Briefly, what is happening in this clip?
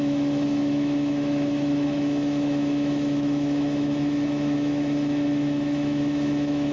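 Johnson two-stroke outboard motor running steadily with the boat under way, holding one even pitch throughout.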